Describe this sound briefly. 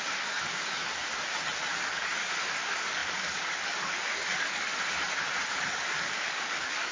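Heavy tropical rain pouring onto corrugated metal roofing and the ground, a dense, steady hiss with no let-up.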